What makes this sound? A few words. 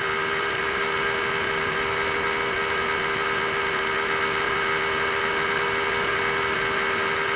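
RC plane motor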